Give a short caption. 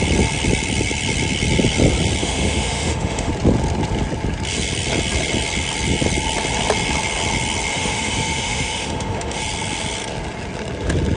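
Bicycle tyres rolling over packed dirt and loose gravel, with a steady rumble and wind on the handlebar-mounted microphone. A rear freehub buzzes in stretches while coasting, cutting out and coming back several times.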